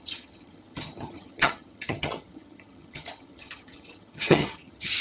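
Trading cards in plastic holders being handled and sorted on a table: scattered light clicks and taps, a louder knock about four and a half seconds in, and a brief sliding rustle near the end.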